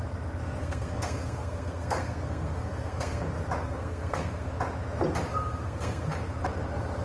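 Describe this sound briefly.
Steady low hum of an idling diesel engine, with scattered short metallic clicks and knocks from a crank handle turning the curtain tension lock of a conestoga trailer to release it.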